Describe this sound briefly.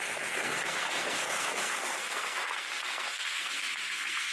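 Heavy rain pattering densely on a car's roof and windshield, with tyres hissing through water on the flooded road. The hiss changes abruptly in level a few times.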